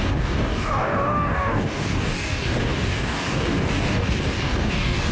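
Uchan-Su waterfall in full spate, its water pounding down in a dense, loud roar, with strong wind buffeting the microphone. A short vocal exclamation comes about a second in.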